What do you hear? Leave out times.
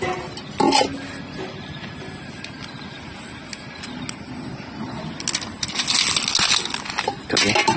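Siput sedut snail shells clinking and rattling against a stainless-steel colander and pot in scattered sharp clicks.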